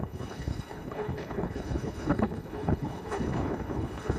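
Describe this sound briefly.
Two-car Class 156 diesel multiple units running through the station throat, their wheels clattering over the points and crossings in rapid knocks.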